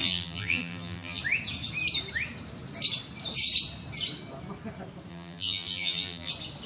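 Caged lovebirds singing in rapid, high-pitched chirping trills. The trills come in bursts of about a second with short pauses between them, and several birds overlap.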